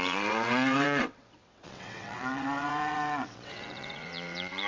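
Cows mooing: three long moos one after another, the last rising in pitch near the end.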